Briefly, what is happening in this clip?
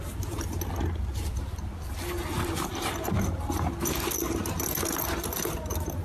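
Handling noise of a black leather and canvas messenger bag.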